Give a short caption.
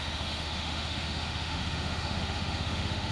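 Bandsaw sawmill running steadily as sengon wood boards are fed past its blade.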